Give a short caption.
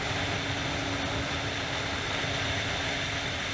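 Sport motorcycle cruising steadily at highway speed: a constant rush of wind and road noise over a faint, steady engine drone.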